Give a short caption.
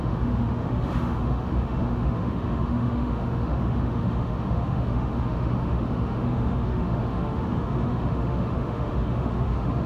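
Steady running noise heard from inside the cabin of an 800 series Shinkansen train: an even low rumble with a steady hum underneath.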